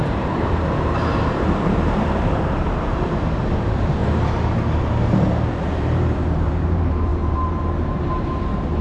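City street traffic: a steady low rumble of vehicles, with a thin high tone coming in near the end.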